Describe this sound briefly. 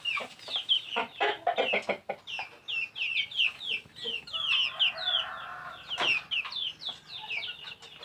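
A flock of chickens: chicks peep almost non-stop in quick, short, high cheeps. Lower clucking calls from the grown birds break in now and then, and there are a couple of sharp knocks.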